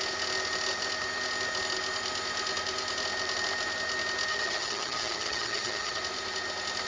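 Helicopter running steadily, a constant mechanical noise with a thin high whine held at one pitch.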